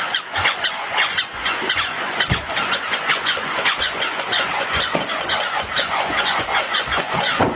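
Motorised walking plush toy dog running, its small motor and gears whirring with a quick, regular clicking as it steps.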